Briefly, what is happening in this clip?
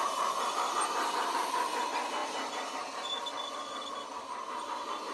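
Eztec G-gauge toy steam locomotive running on plastic track, a steady rattling run with a faint regular pulse.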